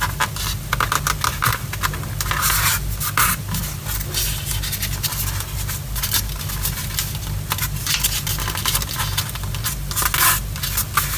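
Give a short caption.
White paper being folded and creased by hand on a cardboard surface: irregular soft rustles and scraping strokes as fingers press and run along the folds.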